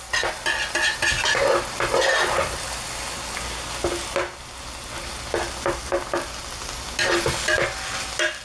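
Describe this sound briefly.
Egg, ground meat and vegetables sizzling in an electric pan.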